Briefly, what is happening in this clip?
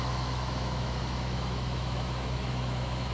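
Idling truck engine.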